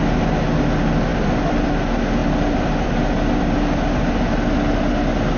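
Steady low hum and noise of idling cars.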